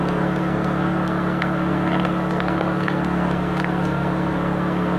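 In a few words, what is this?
machine hum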